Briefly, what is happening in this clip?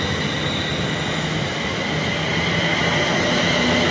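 A train moving past along the platform: a steady rumble and hiss of wheels on rails, with several high, steady whining tones over it.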